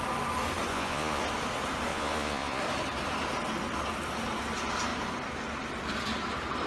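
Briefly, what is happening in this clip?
Heavy sanitation trucks clearing a snowy street, their engines a steady low rumble.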